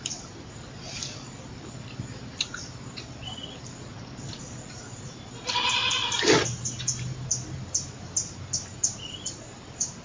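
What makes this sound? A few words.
goat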